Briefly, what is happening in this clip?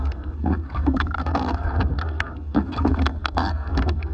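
Single racing scull being rowed hard: water rushing along the hull, with the oars clicking and knocking in their oarlocks, all swelling and easing with each stroke over a steady low rumble.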